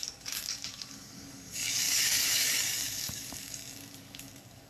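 Mustard seeds popping in hot oil in a small tempering pan, a scatter of sharp crackles. About two seconds in, a sudden loud sizzle as the hot mustard tempering hits the pumpkin chutney, fading away over the next two seconds.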